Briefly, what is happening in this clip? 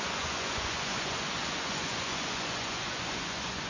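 Steady rushing hiss of small waves breaking on a sandy beach.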